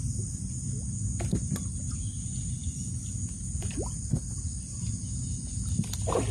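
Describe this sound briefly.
Hand line thrown and hauled in over shallow water.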